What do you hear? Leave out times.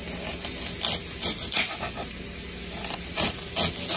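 Kitchen knife thin-slicing a red onion on a cutting board.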